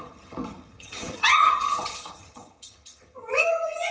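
A young woman's sharp shriek about one and a half seconds in, then a second cry that rises in pitch near the end.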